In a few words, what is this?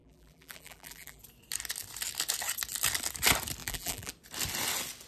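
card pack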